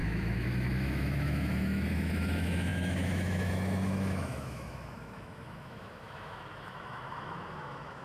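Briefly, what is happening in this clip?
2009 Mercedes-Benz Citaro G articulated bus with a Voith four-speed automatic accelerating hard under kickdown close by.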